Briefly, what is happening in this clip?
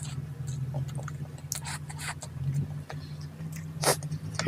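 Close-miked mouth sounds of someone eating instant noodles.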